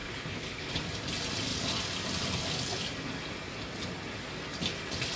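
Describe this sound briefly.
Kitchen tap running into the sink.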